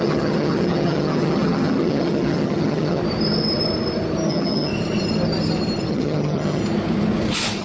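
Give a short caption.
R188 subway train pulling into the station and slowing to a stop, its wheels running loudly on the rails with thin high squeals. As it halts, a short sharp hiss sounds and the noise drops away.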